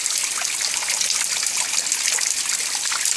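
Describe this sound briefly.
Water-fed copper lily leaves of a garden water feature trickling and dripping onto pebbles and paving stones. The sound is a steady patter of many small drops.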